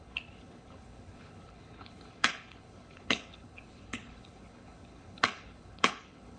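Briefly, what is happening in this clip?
A metal fork clinking against a ceramic plate as vegetables are picked up: about eight sharp clinks spread out.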